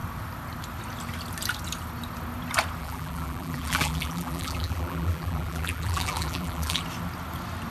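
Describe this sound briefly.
Siberian husky pawing and sloshing in shallow ice water in a plastic kiddie pool: irregular splashes and drips.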